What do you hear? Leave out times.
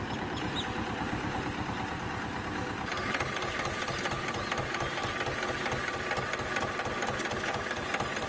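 Diesel farm tractor engine running with a fast, even chugging as the tractor pulls a disc harrow through the soil. Its sound changes abruptly a few times.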